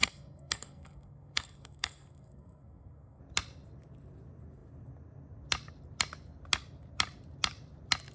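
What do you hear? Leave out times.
Knapping tools working the edge of a rhyolite preform: scattered sharp clicks.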